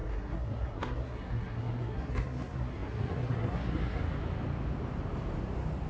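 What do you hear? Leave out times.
Steady street traffic noise, a low rumble of motor vehicles.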